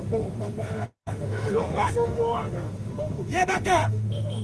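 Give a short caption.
A man's voice speaking to a gathered crowd, with other voices chattering around, in a language the transcript does not catch.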